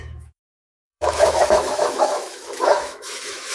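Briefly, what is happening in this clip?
Wooden spatula scraping and clattering in a wok as egg fried rice is stir-fried and tossed, over a hiss of frying.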